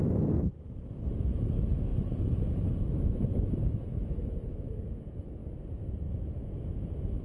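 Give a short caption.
Wind buffeting the microphone of a paraglider pilot's camera in flight.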